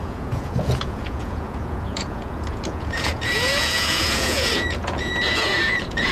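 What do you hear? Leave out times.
Cordless drill driving a machine screw into the camper roof edge.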